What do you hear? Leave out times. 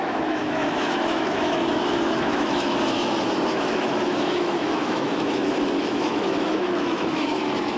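A pack of stock cars racing at speed around an oval, their engines making a continuous loud drone whose pitch slides slowly as the cars pass and lap.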